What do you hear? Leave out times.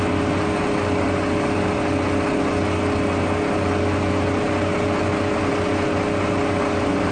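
Heavy diesel engines of an excavator and a concrete mixer truck running steadily at close range, a constant drone with no change in speed.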